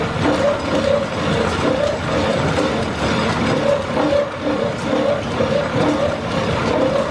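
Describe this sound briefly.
Belt-driven horizontal milling machine taking a cut in a steel part with a side milling cutter: a steady cutting noise together with the running of the line shaft's flat leather belts and pulleys.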